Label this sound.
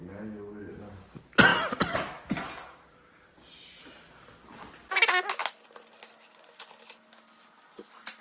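speech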